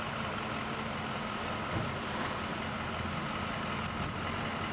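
A parked vehicle's engine idling: a steady low hum that does not change.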